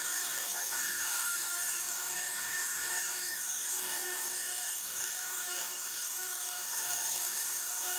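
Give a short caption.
Angle grinder with a cutting disc slicing through a ceramic tile: a steady motor whine over a gritty grinding hiss.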